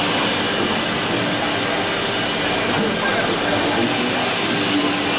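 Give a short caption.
Steady exhibition-hall din: a dense mechanical rumble and hiss of running machinery mixed with crowd noise, with faint steady tones in it.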